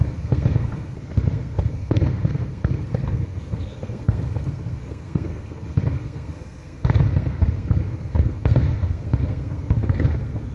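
Aerial fireworks display: a dense run of booming bursts and crackles in quick succession. It thins out a little around the middle, then a heavy barrage of bangs starts again about seven seconds in.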